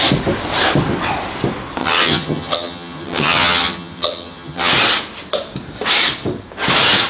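Paintbrush dragging thick paint across a large canvas in repeated swishing strokes, about one a second, with a few short clicks between strokes.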